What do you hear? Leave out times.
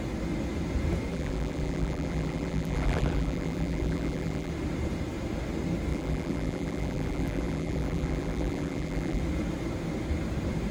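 Steady rumble of a Boeing 777-300ER's GE90 turbofan engines and airframe, heard from inside the cabin next to the engine.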